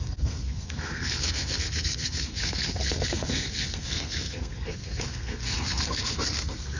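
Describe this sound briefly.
Dry bark fibres rubbing against each other as they are rolled and twisted between the hands into cordage.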